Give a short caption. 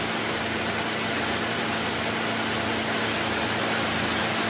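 Peanut shelling machine running steadily: a constant machine hum under a dense rushing of peanuts passing through the sheller.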